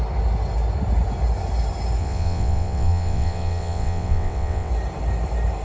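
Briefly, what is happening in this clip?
Diesel-hauled grain train running past.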